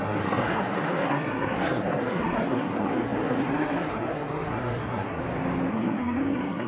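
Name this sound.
jet airliner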